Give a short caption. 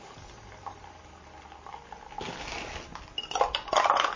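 Ice cubes dropped into a double-walled glass tumbler, clinking and rattling against the glass and each other.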